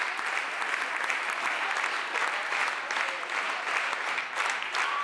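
A large theatre audience applauding steadily and densely. A steady high tone joins near the end.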